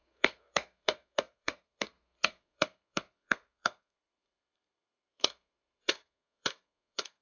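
Hammer blows on a small plastic vibrating pager unit, struck to break its case open. There is a quick run of about a dozen sharp strikes, about three a second, then a pause and five more slower blows. The case does not give.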